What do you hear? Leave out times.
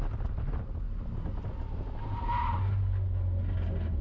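Nissan 240SX heard from inside the cabin on a track.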